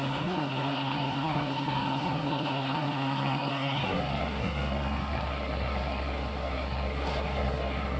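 SANY SY75C mini excavator's diesel engine running steadily while the machine digs and swings, its low engine note growing fuller about halfway through.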